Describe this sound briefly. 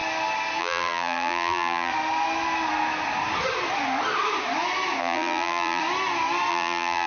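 Small FPV quadcopter's motors whining in a steady pitched buzz, flying on broken propellers.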